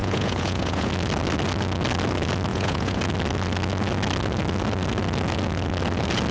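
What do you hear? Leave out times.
Engine of a winged open-wheel race car heard from its onboard camera, running loudly at low speed.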